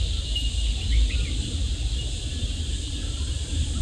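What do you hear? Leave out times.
Steady chorus of insects, a constant high-pitched buzz, over a low rumble.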